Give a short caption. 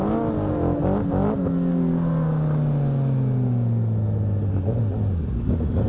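Suzuki Hayabusa's inline-four engine accelerating hard away from a stop.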